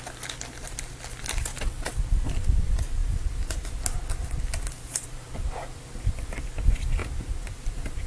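Hands putting a sleeved baseball card into a clear rigid plastic card holder: the soft plastic sleeve crinkles, and the plastic gives a scatter of small clicks and taps.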